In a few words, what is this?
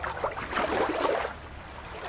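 water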